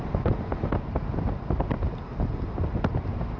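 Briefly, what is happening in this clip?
Continuous road and traffic noise from a moving vehicle, with wind on the microphone and frequent small rattles and knocks.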